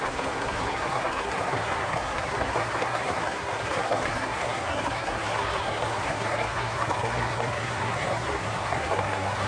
建農里, Taitung City - Streams
Streams, The weather is very hot
Zoom H2n MS +XY
Taitung County, Taiwan, 4 September 2014